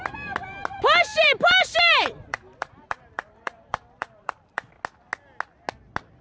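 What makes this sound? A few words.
clapping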